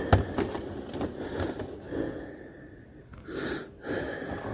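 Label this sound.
breathing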